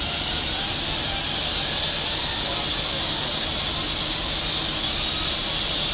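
Steady hiss with a low rumble under it.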